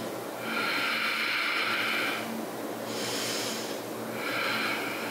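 A woman breathing slowly and deeply: one long breath starting about half a second in and lasting some two seconds, then two fainter, shorter breaths.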